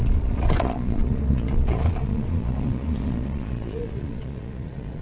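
Car engine and road noise heard from inside the cabin while driving: a steady low rumble that grows quieter toward the end.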